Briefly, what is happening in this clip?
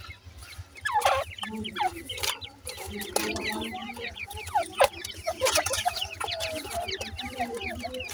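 Francolin hen clucking softly to her chicks, with the chicks' many short, high, falling peeps throughout.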